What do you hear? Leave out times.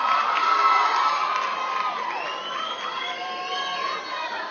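Audience cheering and screaming, many high-pitched voices overlapping.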